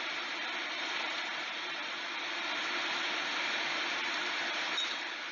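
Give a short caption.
A loud, steady blower-like roar with a low hum runs under chicken wings braising in a stainless pan.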